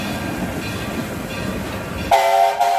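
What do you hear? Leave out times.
Iowa Interstate 6988, a Chinese-built QJ steam locomotive, blows a long, loud multi-note steam whistle as it approaches.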